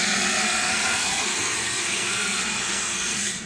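Wet/dry shop vacuum running with a steady, loud hiss and hum. The hiss drops off sharply near the end.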